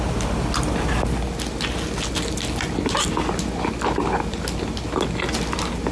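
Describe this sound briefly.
A person biting into and chewing a chicken meatball sub: faint, irregular small clicks and crunches of mouth and bread.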